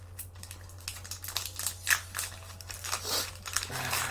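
Foil wrapper of a Pokémon Hidden Fates booster pack crinkling in the hands as it is torn open, in irregular crackles that get busier in the second half.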